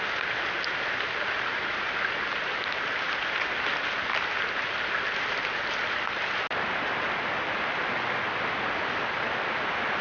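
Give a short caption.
Steady hiss of a trail camera's night-time recording with a faint high steady tone, broken by about a dozen sharp ticks at irregular intervals.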